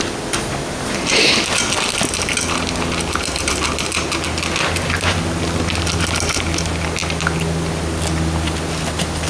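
West Highland white terrier puppy eating dry kibble from a bowl: faint crunching and small clicks of teeth and kibble on the bowl, with a louder rustle about one and a half seconds in.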